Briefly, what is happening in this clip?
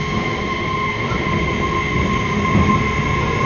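JR Kyushu 811 series electric train's VVVF inverter drive accelerating, heard from inside the motor car.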